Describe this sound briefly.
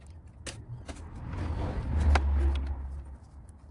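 Scattered sharp clicks and taps of a screwdriver and plastic parts being handled in a car's engine bay.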